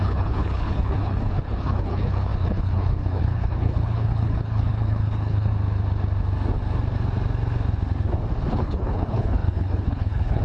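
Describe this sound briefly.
KTM 690 Duke's single-cylinder engine running at low revs through an Akrapovic slip-on exhaust with the catalytic converter bypassed, heard from on the bike in slow traffic.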